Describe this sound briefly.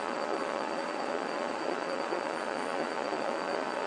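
Steady room noise: an even hum and hiss with a faint high tone running through it, and no distinct events.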